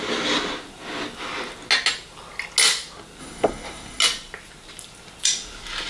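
Cutlery and dishes clinking: a metal serving spoon and fork scraping and knocking against a glass baking dish and a plate on a tabletop. A scrape at the start, then several sharp clinks, the loudest about two and a half seconds in.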